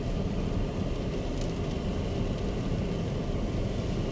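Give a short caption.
Steady low road and tyre noise with engine hum inside the cabin of a Chery Tiggo 7 Pro driving along a wet, unpaved forest road.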